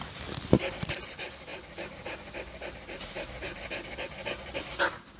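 A Belgian Malinois detection dog panting quickly and rhythmically with its mouth open after the search game for its tennis ball, with a sharp click about half a second in. The panting fades out just before the end.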